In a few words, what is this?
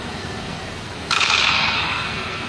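tennis ball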